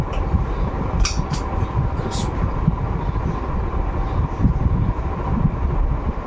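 Steady fan-like room hum with a low rumble, broken by a few sharp clicks between about one and two seconds in as the break-barrel air rifle is handled.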